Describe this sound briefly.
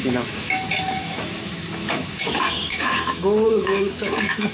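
Flat metal spatula stirring vegetables frying in oil in an aluminium pressure cooker: sizzling.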